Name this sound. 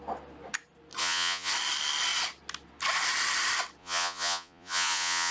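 cordless drill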